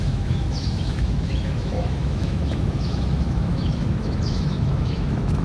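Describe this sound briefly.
Outdoor background noise.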